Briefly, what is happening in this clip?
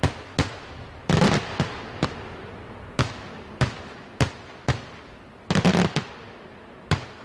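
Daytime fireworks display.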